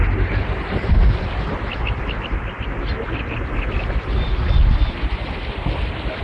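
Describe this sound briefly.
The Vistula in flood rushing past in a fast, strong current, a steady wash of water noise.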